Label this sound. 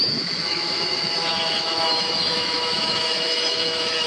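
circular saw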